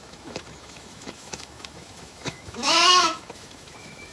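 A Zwartbles lamb bleats once, about three seconds in: a single short call that rises and falls in pitch.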